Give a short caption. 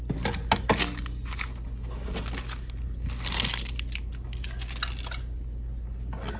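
Foil Pokémon booster pack wrappers crinkling and rustling in the hands.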